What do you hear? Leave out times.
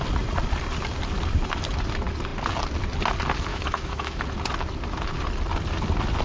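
Car tyres rolling over a leaf-covered gravel track.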